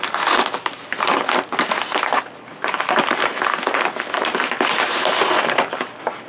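Bubble-lined paper mailer (aroFOL Classic) crinkling and crackling as hands tear open its taped flap and rummage inside it, in quick irregular crackles with a short pause a little before halfway.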